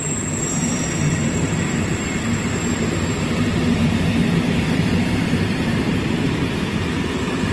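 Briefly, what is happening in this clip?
Train running along the track, a steady rumble with high-pitched wheel squeal.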